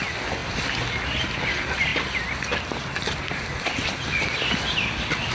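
Outdoor ambience: footsteps on a path over a steady low rumble, with a few faint bird chirps.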